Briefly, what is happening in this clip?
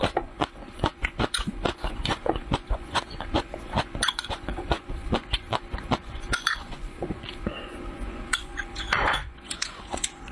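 Close-miked chewing and biting of chili peppers, a dense run of crisp crunches and wet mouth clicks.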